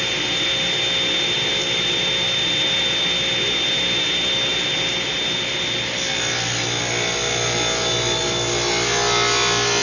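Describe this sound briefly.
Table saw running with a crosscut sled.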